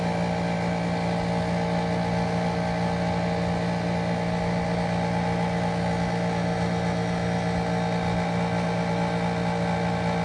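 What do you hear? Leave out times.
A steady, unchanging machine hum made of several steady tones.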